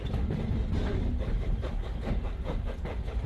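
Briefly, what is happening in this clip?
Passenger coach rolling along the track, heard from inside: a steady low rumble with the wheels' faint clickety-clack running through it.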